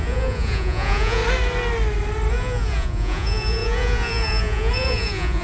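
Eachine EC250 racing quadcopter's brushless motors and 5-inch propellers buzzing in flight, the pitch wavering up and down with throttle. About halfway in, a low-battery alarm starts sounding short beeps, about three every two seconds, a sign that the flight battery is running down.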